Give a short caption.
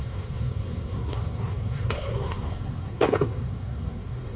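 Metal ladle stirring soup in an aluminium pot, over a steady hiss.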